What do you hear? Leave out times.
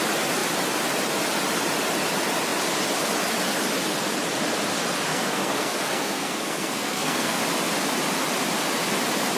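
Shallow rocky stream running over stones: a steady, even rush of water.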